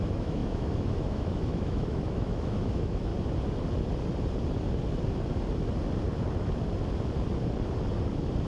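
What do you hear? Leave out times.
Steady, loud rushing of wind buffeting the microphone of a camera in flight, heaviest in the low end and unchanging throughout.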